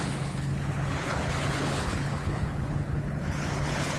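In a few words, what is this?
waves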